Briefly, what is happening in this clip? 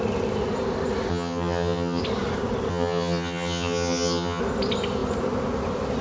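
Honey bees buzzing on a brood frame held over an open nuc, a steady hum, with faint short high chirps repeating in the background.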